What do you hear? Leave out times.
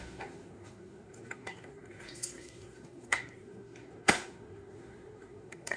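A hand-held hinged plastic citrus press squeezing limes over a stainless steel mixing bowl. About a dozen sharp clacks and knocks come at irregular intervals.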